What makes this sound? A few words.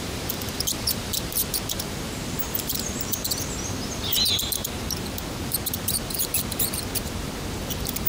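animal chirps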